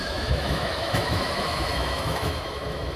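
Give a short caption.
Electric tram passing close by, its motors giving a whine that rises in pitch as it gathers speed, over the rumble of its wheels on the rails.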